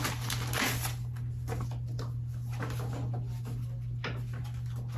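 Light handling sounds of a paper cross-stitch pattern being opened and looked through: a sharper tap about a second in, then scattered soft knocks and rustles over a steady low hum.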